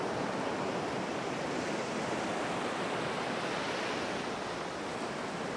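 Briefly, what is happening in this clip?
Small sea waves running up onto a shore.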